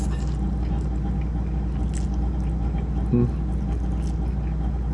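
A man slurping in a forkful of ramen noodles, then chewing with soft, wet mouth sounds, with a brief hum of his voice about three seconds in. A steady low electrical hum sits underneath.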